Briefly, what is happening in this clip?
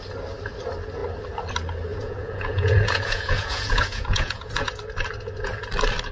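Bicycle rattling and clicking while being ridden, over a steady hum.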